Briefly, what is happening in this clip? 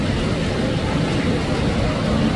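Steady rush of a small waterfall splashing into a pool, with people's voices talking faintly underneath.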